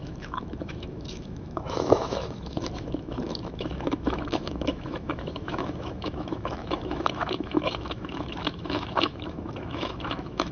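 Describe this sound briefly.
Close-miked eating of a green papaya salad with raw salmon, rice noodles and raw vegetables: crisp crunching bites and wet chewing.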